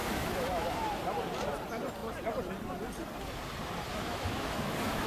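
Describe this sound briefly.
Steady wind buffeting the microphone over surf at the shore, with many distant voices calling and chattering underneath.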